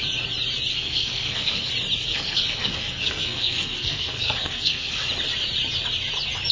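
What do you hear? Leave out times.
A brooder full of gamefowl chicks peeping continuously, many high chirps overlapping into one unbroken chorus, over a low steady hum.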